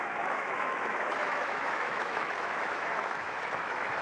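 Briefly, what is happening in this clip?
Large cricket crowd applauding steadily in the stands, a dense wash of clapping.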